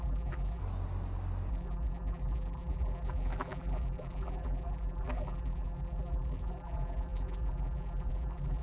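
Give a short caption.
Steady low outdoor rumble.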